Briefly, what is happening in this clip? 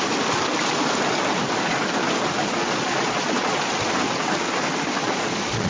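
Heavy rain falling steadily in a thunderstorm.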